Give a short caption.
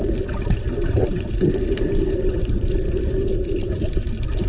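Muffled underwater water noise picked up by a submerged camera microphone: a steady low rushing and sloshing, with a few faint clicks scattered through it.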